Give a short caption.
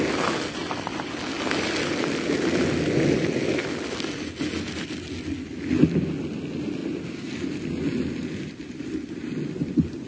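Close-miked ASMR squishing and handling of a squid held at the microphone.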